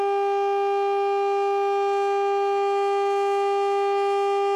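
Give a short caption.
Federal Signal STL-10 outdoor warning siren finishing its wind-up.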